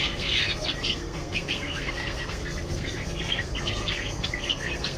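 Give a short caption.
A flock of budgerigars chattering continuously: many short, high chirps overlapping, with busier spells now and then.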